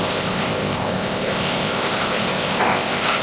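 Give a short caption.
Wagyu steak sizzling on a hot steel teppan griddle, a steady hiss, with a few light clicks of a metal spatula and fork against the plate.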